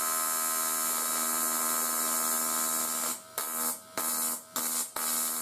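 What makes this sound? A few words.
TIG welder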